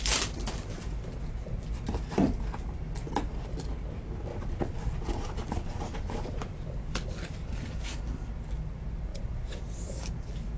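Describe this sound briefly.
Plastic and paper card packaging crinkling and tearing as trading cards are unwrapped and handled.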